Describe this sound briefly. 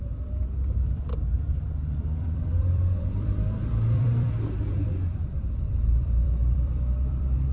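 Car engine and road noise heard from inside the cabin while driving.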